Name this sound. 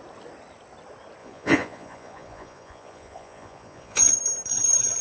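fishing reel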